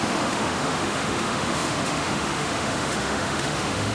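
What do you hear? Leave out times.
Steady road-traffic noise, an even rush without breaks.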